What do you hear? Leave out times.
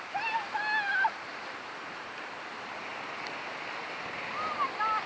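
Whitewater rapids rushing steadily around a raft.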